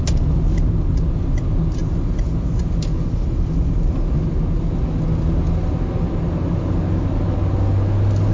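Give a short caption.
Steady, loud low rumble of a car on the move.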